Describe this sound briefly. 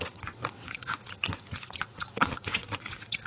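Close-miked chewing of raw filefish sashimi: a steady run of small wet clicks and squishes from the mouth, going on all through.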